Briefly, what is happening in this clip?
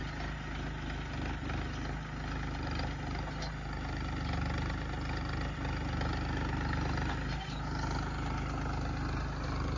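Farmtrac Champion 41 tractor's diesel engine running steadily under load as it pulls a two-bottom mouldboard plough through dry soil.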